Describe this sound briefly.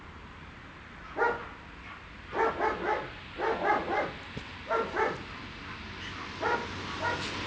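A dog giving short barks and yips in quick groups of two to four, with pauses between, while playing roughly with a person.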